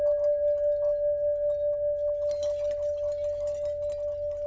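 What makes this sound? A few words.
chime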